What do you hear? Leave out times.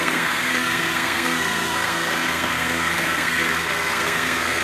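Hydraulic press pump motor running with a steady hum as the ram slowly squashes a red-hot sledgehammer head, with faint scattered ticks.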